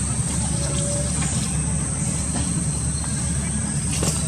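Steady high-pitched insect drone over a low, even rumble, with a few faint ticks.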